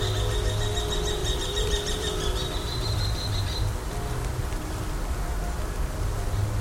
Tempelhofer Feld, Berlin, Deutschland - Sunday morning, wind in poplars
autumn Sunday morning, wind and churchbells
(Sony PCM D50, DPA4060)
Berlin, Germany, 12 October 2014